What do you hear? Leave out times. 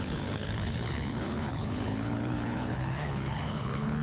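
Dirt bike engines on a motocross track, several running at once, their pitch rising and falling as the riders rev and change gear.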